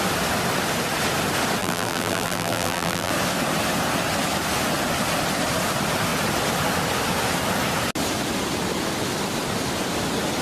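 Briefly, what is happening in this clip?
Flood-swollen river water rushing over a low dam spillway and churning white below it: a loud, steady rush of water.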